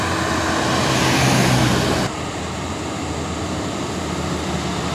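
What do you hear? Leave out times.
Road traffic going by: engines of cars, motorcycles and heavy trucks, among them an Iveco truck towing a Renault truck, with a steady engine drone throughout.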